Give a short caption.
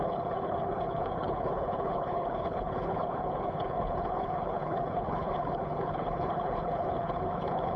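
Polly V miniature live-steam locomotive running steadily along its track, heard close up from the driving position: an even, unbroken mechanical running noise.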